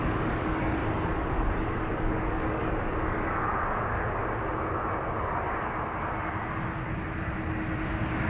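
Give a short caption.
Twin-engine jet airliner's engines running as it moves along the runway.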